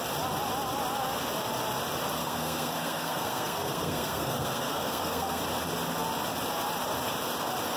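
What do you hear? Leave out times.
Steady rain falling as a continuous even hiss.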